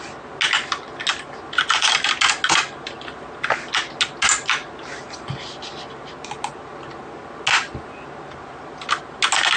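Typing on a computer keyboard in short bursts of keystrokes with pauses between, and one louder single click a little past the middle.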